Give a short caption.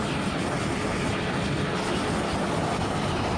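Kangarillo HDK1000 high-speed hand dryer running with a loud, steady rush of air.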